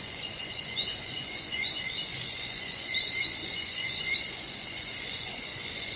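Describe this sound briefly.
Steady high-pitched insect chirring.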